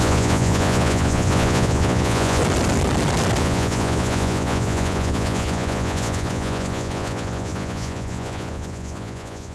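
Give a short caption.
Motorboat running fast on its Evinrude 175 outboard: a steady engine hum under the rush of spray and wind buffeting the microphone.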